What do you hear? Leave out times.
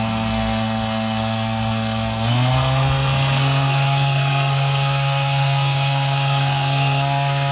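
Small petrol engine of a trike-mounted street litter vacuum running at high speed while the hose sucks up kerbside debris.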